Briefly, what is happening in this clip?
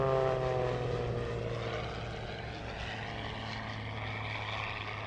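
Aerobatic propeller plane's piston engine flying passes.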